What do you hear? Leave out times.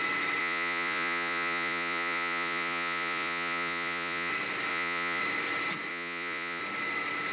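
A fire engine's pump running steadily to supply the firefighters' hoses: a constant engine drone with a steady high whine.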